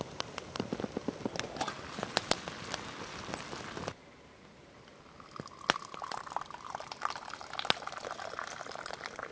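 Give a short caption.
Water boiling hard in a steel mess tin on a twig-fired hobo stove, with the fire crackling sharply.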